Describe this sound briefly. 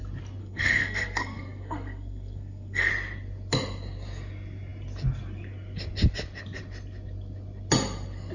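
A spoon clinking and scraping against a bowl as food is stirred: a string of sharp clinks, two of them ringing briefly. A steady low hum runs underneath.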